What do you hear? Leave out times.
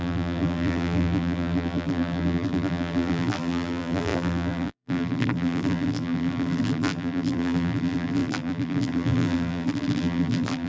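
Steady low mechanical hum of an engine or machine running in the background, with scattered sharp metal clicks and taps of hand tools working the bolts of a Yamaha NMAX's CVT cover.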